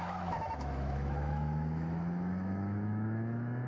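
A car pulling away hard: a short burst of skid-like noise, then the engine accelerating, its pitch climbing steadily.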